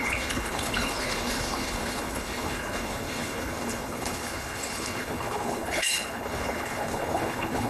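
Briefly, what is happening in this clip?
Fish curry simmering in a clay pot, with faint steady bubbling and small pops.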